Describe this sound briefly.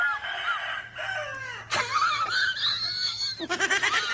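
High-pitched shrieking cries with a quavering, wobbling pitch, coming in several stretches.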